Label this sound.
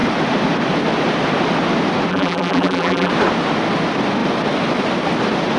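river rapid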